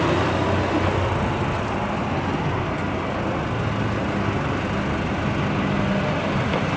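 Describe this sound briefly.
Steady road traffic noise from vehicles on a nearby street.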